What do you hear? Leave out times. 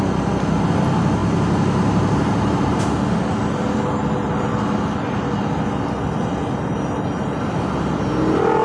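A truck engine idles steadily with road noise, heard from inside the cab.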